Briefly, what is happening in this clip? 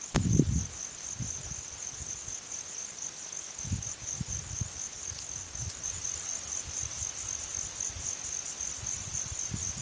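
Insects chirring steadily in a rapid, pulsing high trill, with scattered low thumps and bumps.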